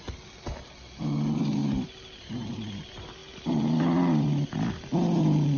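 Small white dog growling in play as it mouths a big plush ball: four low growls, each about half a second to a second long.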